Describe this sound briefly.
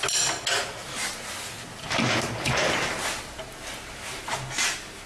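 Metal tool handling: a steel ring spanner clinks and knocks as it is picked up off a metal workbench and fitted onto the nut of a Bosch common rail injector held in a clamping fixture.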